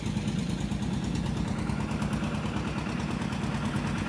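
A small engine running steadily at an even idle, with a regular low throb.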